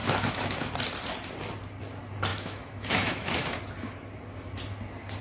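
Close-miked chewing of rujak cingur, with wet mouth clicks and smacks in an uneven run, over a faint steady low hum.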